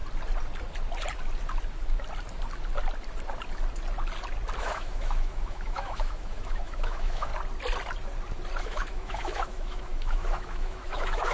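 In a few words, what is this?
water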